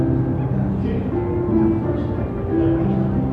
Cais da Ribeira, Porto, Portugal - Ribeira do Porto - Fado
Ribeira do Porto - Fado Mapa Sonoro do Rio Douro Douro River Sound Map